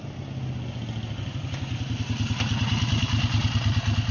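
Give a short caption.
1983 Moto Guzzi 850 Le Mans III's 844cc air-cooled 90-degree V-twin, first heard at a distance with its pitch changing as the bike is ridden along the street.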